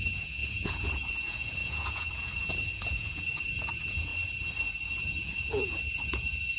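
Steady high-pitched drone of insects over a low rumble, with faint scattered clicks and rustles of dry leaves and one sharp click near the end.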